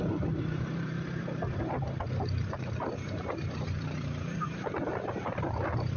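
Yamaha sport motorcycle's engine running steadily in third gear at low road speed.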